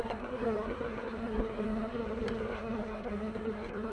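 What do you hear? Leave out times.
A crowd of honeybees buzzing right at the microphone as they crawl through the perforated grid of a hive's pollen trap: a dense, steady hum. A few soft knocks sound along the way.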